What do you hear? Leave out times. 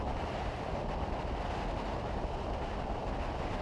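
A Honda Hornet 600 motorcycle cruising at motorway speed, its engine running at a steady pitch under loud wind and road noise. There are no gear changes or revs, just an even rush throughout.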